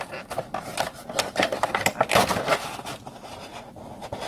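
A cardboard Funko Pop window box being opened and its clear plastic insert slid out. The cardboard and plastic crinkle and click, with one louder knock about two and a half seconds in.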